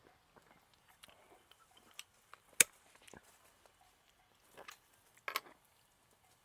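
Sparse handling clicks and knocks at a table as a glass beer bottle is picked up and held. One sharp click about two and a half seconds in is the loudest sound, with a few softer knocks a couple of seconds later.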